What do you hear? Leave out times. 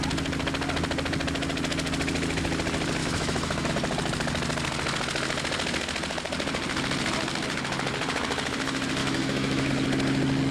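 Light helicopter running close by.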